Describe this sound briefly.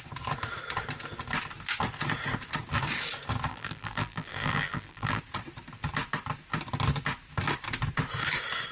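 Hands handling plastic model-kit parts.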